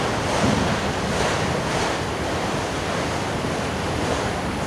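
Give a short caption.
Autorack freight cars rolling past: a steady rush of steel wheels on rail.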